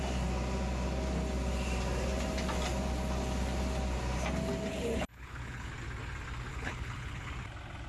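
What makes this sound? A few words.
tractor engine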